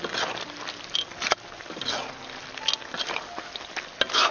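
Ladle stirring peanuts into a pot of saucy stir-fry, scraping and clinking against the pot in uneven strokes, with a few sharp knocks.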